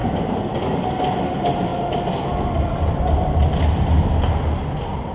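Ice rink game noise: skates scraping on the ice and a few faint stick clicks over a steady hum. A low rumble rises for a second or so about halfway through.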